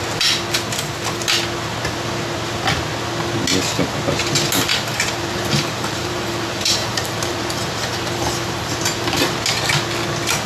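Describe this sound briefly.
Irregular clicks, taps and knocks of a heatsinked amplifier circuit board being handled and fitted back into a DVD unit's metal chassis.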